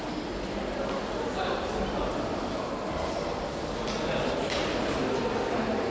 Sitting on the benches on the ground floor of the stairwell to Level 3, outside 'Samson and the Philistines'.
Tascam DR-40 with internal mics, X position